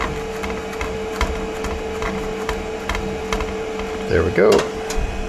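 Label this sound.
3D printer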